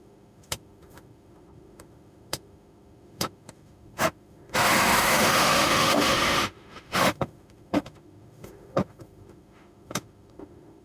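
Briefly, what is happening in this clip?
A screwdriver working the screws of the slow cooker's chrome control-panel housing: scattered clicks and taps of tool on metal and plastic.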